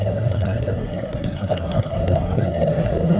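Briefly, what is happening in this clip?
Steady muffled underwater rumble and bubbling around an air-fed sea-walker diving helmet.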